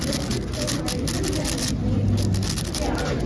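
Many light, rapid plastic clicks from a 6x6 speedcube being handled and turned, over background voices in a busy hall.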